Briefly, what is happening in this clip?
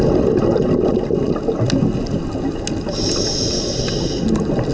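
Scuba diver breathing through a regulator underwater.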